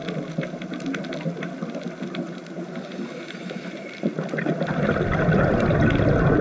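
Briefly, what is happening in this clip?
Scuba breathing heard underwater through a regulator.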